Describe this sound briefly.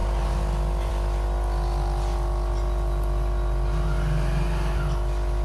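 Steady low hum with several fixed tones while a jeweller's gas torch burns with a small blue flame.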